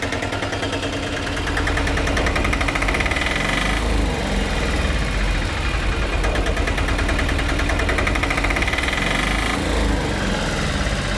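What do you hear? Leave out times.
Single-cylinder diesel engine of a Piaggio Ape Classic 400 running steadily with a fast, even knock.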